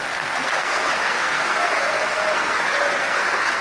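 Large audience applauding, swelling up in the first moments and then holding steady.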